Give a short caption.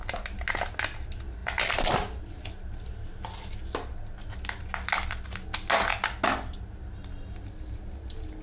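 Crinkly plastic wrapper of a Kinder Joy egg being peeled and torn off by hand. It comes as bursts of sharp crackles.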